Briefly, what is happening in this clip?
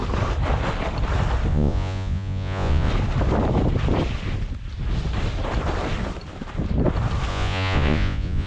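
Wind rushing over the camera microphone of a skier going downhill, mixed with skis scraping on packed snow.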